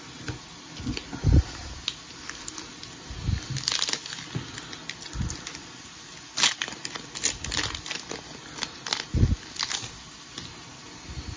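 Pokémon TCG booster pack wrapper being crinkled and torn open by hand, in irregular bursts of crackly rustling with a few soft bumps from handling.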